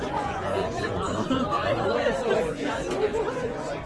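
Many voices talking and laughing over one another at once, with no single speaker standing out.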